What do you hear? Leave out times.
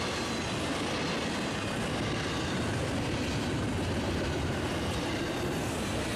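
Intermodal freight train's double-stack well cars and trailer flatcars rolling past: steady wheel-on-rail noise with clickety-clack over the rail joints and a faint high wheel squeal.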